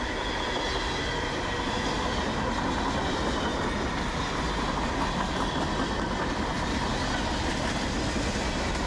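Freight train tank cars and boxcars rolling past close by: a steady, loud rumble of steel wheels on rail, with a faint ringing whine above it.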